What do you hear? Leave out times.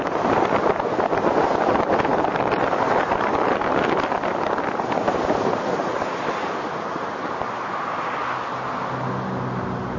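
Road noise from a vehicle driving through city streets.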